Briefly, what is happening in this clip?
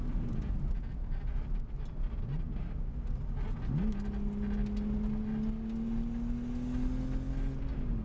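1983 Porsche 911 Turbo's 3.3-litre single-turbo flat-six, heard from inside the car's stripped cabin while driving.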